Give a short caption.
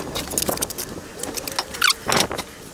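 Steel brick trowel scraping and spreading mortar and knocking perforated engineering bricks down into the bed while a course is laid, with a rapid, irregular run of sharp clinks and knocks and a few longer scrapes.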